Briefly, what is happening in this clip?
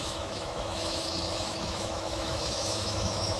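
A heavy diesel machine running steadily under load, with a deep engine hum and a constant whine.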